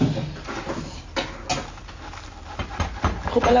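Kitchen handling noises: a few sharp knocks and clacks of utensils and dishes, a pair about one and a half seconds in and a quick cluster about three seconds in.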